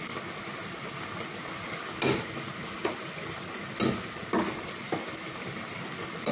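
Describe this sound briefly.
Samosas deep-frying in a pot of hot oil.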